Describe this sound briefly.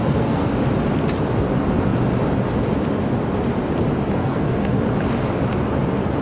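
Steady low rumble of road traffic and bus engines, with no single event standing out.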